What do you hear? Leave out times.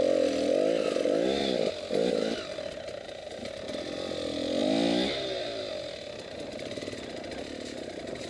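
Enduro motorcycle engine revving up and down in surges as the rider works it over rough ground.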